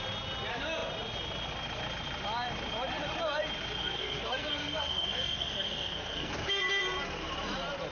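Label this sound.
vehicle horn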